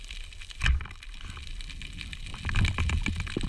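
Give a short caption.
A band-powered speargun firing underwater.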